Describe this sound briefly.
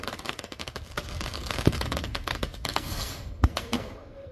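Aerial fireworks going off one after another.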